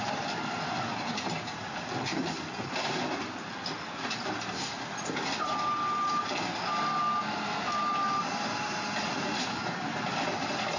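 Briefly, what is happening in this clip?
Side-loading garbage truck's engine running steadily.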